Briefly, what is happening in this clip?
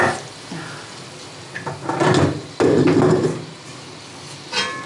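Dishes and cutlery clinking: a string of sharp clinks that ring briefly.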